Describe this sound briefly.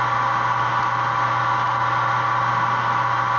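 Märklin H0 model train running on the layout's track.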